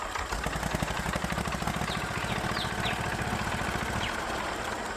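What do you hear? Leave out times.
Cows mooing several times, long pitched calls.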